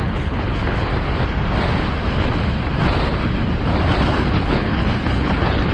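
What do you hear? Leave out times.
Car cruising at freeway speed: a steady rushing of tyre and wind noise with a heavy low rumble and some wind buffeting on the microphone.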